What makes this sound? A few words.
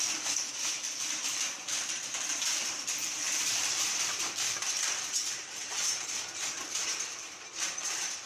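puppy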